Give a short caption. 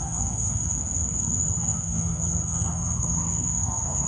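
Crickets trilling in one unbroken, high-pitched drone over a low, steady background rumble.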